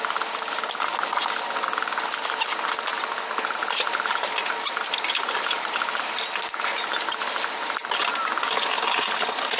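Plastic wrapping and bubble wrap crinkling and cardboard being handled as a boxed beach cart is unpacked, with many sharp clicks and light metal clinks from the cart's frame tubes, busiest near the end.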